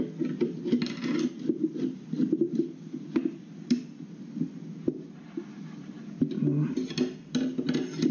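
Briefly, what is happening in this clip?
Hands working with small parts and tools on a wooden desk, over a steady low hum.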